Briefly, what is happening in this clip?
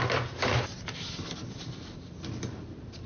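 Paper and packaging being handled.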